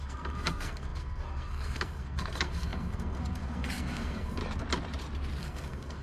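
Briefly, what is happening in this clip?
Flat fiber optic drop cable being pulled and handled with gloved hands: scattered clicks and scrapes over a steady low rumble.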